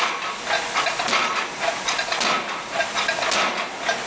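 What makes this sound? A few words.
forging hammer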